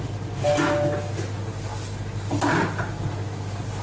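Lid of a Monsieur Cuisine Connect kitchen robot being unlocked and lifted off its stainless-steel mixing bowl: a light clack with a short ringing tone about a second in, then a louder, sharper clack near three seconds.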